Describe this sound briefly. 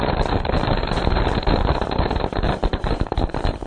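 Chitput crackling firecrackers going off in a dense, rapid crackle of pops while ground spinners burn.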